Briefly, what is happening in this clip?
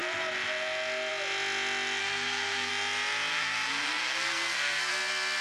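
Engine of a pro stock 4x4 pulling truck running at full throttle as it pulls the sled.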